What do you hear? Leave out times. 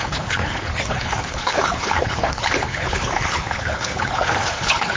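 Kayak paddle blades dipping and splashing in the water, stroke after stroke, under a steady low wind rumble on the microphone.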